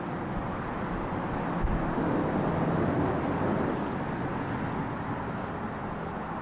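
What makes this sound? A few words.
road traffic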